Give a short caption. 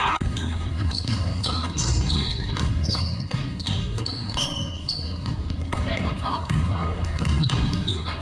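Basketball dribbled and bouncing on a hardwood gym court during play, with players and spectators calling out.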